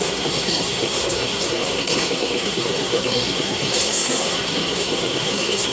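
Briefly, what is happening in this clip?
Barber's scissors snipping hair in light metallic clicks over the steady hum of a fan.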